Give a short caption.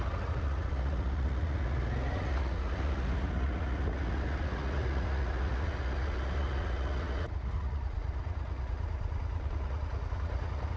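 Honda Africa Twin motorcycle's twin-cylinder engine running under way, its pitch rising and falling with throttle and gear changes, over a steady rush of wind and road noise.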